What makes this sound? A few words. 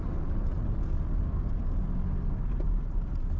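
van engine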